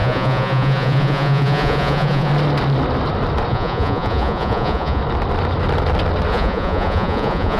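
Car engine heard from inside the cabin, accelerating with its note rising steadily, then dropping away about two and a half seconds in. A steady low rumble with road noise follows.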